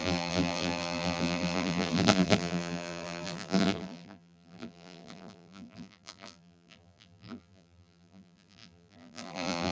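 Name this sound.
washing machine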